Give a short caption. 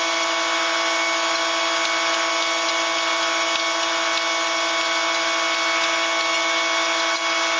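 Fishing boat's deck machinery running steadily while the seine net is hauled aboard: a constant mechanical whine made of several steady tones.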